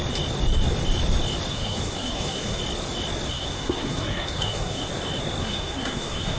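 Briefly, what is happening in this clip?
Crickets chirping in a steady, evenly pulsed trill over a low, constant background noise.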